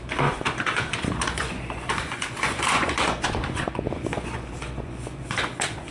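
Paper flour bag crinkling and rustling in a run of short crackles as it is handled and tipped to pour flour into a glass measuring cup.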